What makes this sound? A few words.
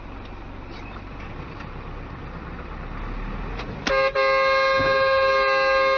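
car horn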